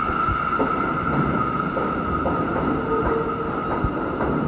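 New York City subway train running on the track, with a steady high-pitched tone over a low rumble and short wheel knocks at rail joints now and then.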